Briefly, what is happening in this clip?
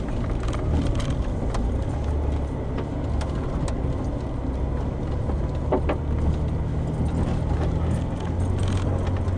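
A 4x4's engine running at low speed as it crawls a rough trail, heard from inside the cab, with frequent rattles and clinks of loose things as the truck rocks over the ground.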